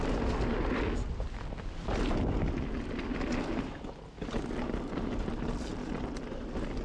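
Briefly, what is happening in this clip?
Wind buffeting the camera microphone and the tyres of a Canyon Torque:ON electric mountain bike rolling fast over a dirt and leaf-covered trail: a steady, loud rushing rumble that eases off briefly a few times.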